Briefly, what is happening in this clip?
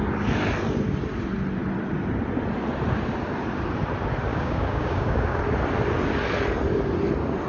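Steady wind and road noise while moving along the edge of a road, with several vehicles passing, each swelling up and fading away.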